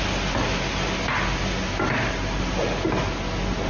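Chicken, tomatoes, onions and courgettes sizzling together in a pan while being stirred, with a handful of short scrapes and knocks of the utensil against the pan.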